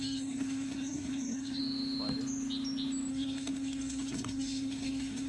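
Small birds chirping in short high whistles over a steady low hum, with a few faint splashes as a hooked bass thrashes at the water's surface.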